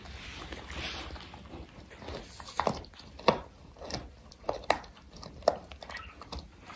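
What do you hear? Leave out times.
Beagle gnawing a chew bone: irregular crunching and cracking from its teeth on the bone.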